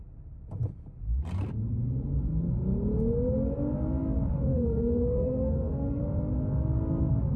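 A 2021 Lexus IS350 F-Sport's 3.5-litre V6, heard from inside the cabin, idles and then revs hard under full-throttle acceleration from a standstill. A short burst of noise comes as it pulls away. The engine note climbs steadily and drops twice, about four and seven seconds in, as the eight-speed automatic upshifts, each time climbing again.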